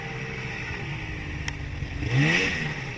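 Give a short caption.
Arctic Cat Mountain Cat snowmobile's stock two-stroke engine being ridden through deep powder.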